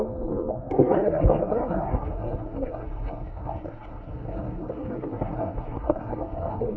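Muffled water sounds through a GoPro's microphone in the water: irregular sloshing and bubbling with small crackles and ticks. A little over half a second in, a click and the sound turns abruptly brighter, as at a cut between clips.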